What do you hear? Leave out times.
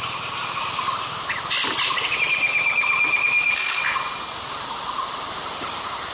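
Forest background sound, a steady chorus from unseen wildlife.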